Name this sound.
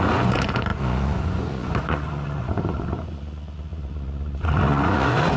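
car exhaust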